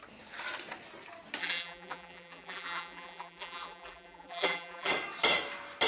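A steel ladle scraping thick puran (cooked chana dal and sugar paste), then knocking against the rim of a steel tin. There are softer scrapes at first, then three sharp ringing metal clanks close together near the end.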